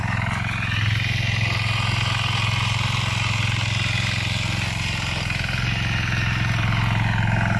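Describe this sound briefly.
Walk-behind motor tiller (patpat) engine running steadily as the tiller works the soil.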